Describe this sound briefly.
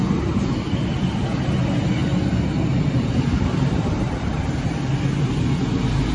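Diesel multiple unit train, a Class 156 Super Sprinter coupled to a Class 150 Sprinter, running past the platform.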